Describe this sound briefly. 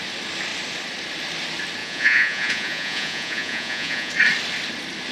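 Model train running on the layout track: a weathered Hornby OO-gauge Class 60 locomotive hauling a long rake of PCA cement tank wagons.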